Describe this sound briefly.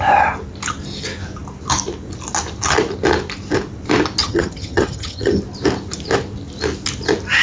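A person chewing and crunching a mouthful of rice, spinach and crispy fried salted fish, with many short, irregular mouth clicks.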